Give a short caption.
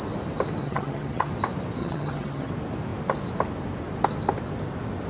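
Induction cooktop touch controls beeping as the buttons are pressed.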